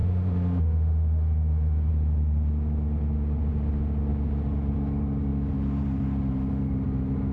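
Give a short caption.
Yamaha MT-09's inline three-cylinder engine through a straight-piped Mivv X-M5 exhaust with no catalytic converter or silencer, on a race tune, running at steady road speed. Its loud, even drone steps down in pitch several times.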